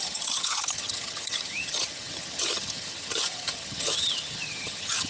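Crisp achappam, a deep-fried rice-flour rosette studded with sesame, crunching as it is bitten and chewed: irregular short crisp cracks every half second or so.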